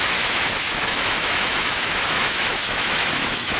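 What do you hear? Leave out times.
Handheld electric drill running against a motorcycle's worn splined shaft, re-cutting the splines, with a harsh, even grinding hiss.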